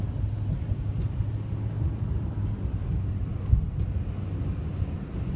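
Car driving along: a steady low rumble of engine and tyres, with a single short thump a little under three and a half seconds in.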